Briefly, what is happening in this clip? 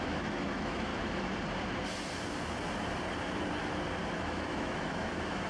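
Diesel multiple-unit trains running at a station: a steady rumble of underfloor diesel engines with a low droning hum throughout.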